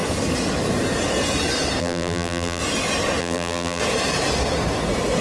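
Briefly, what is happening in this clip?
Freight cars of an intermodal train rolling past on the rails, a steady rumble and rattle of wheels.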